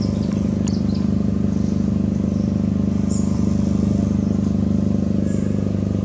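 A steady low mechanical hum, unchanging throughout, with short faint high-pitched chirps now and then.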